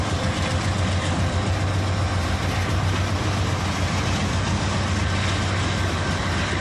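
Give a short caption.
Norfolk Southern freight train passing close by.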